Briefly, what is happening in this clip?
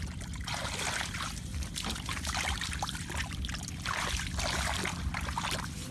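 A hand splashing and sloshing in a shallow muddy puddle, irregular splashes and trickles, over a steady low rumble.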